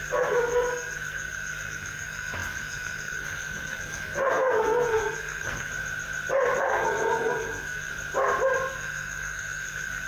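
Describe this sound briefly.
A dog barking now and then, in single barks and short runs of two or three, over a steady high insect drone like crickets.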